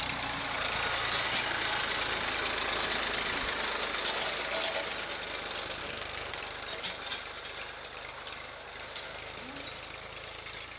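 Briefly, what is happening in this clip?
Tractor engine running steadily as it pulls a harrow through the manure bedding of a cow yard, turning the manure over to dry it.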